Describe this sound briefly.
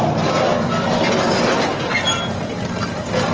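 The Walking Beast, a large mechanical walking machine, running with a steady engine rumble while it walks, with repeated sharp knocks and clanks from its legs and linkage.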